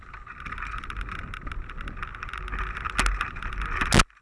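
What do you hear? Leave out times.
Mountain bike ridden fast down a bumpy dirt trail: continuous rattling, knocks and tyre noise as the bike jolts over the ground.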